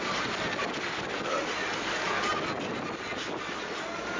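Steady rush of wind buffeting the microphone, with water noise from a boat moving over choppy sea.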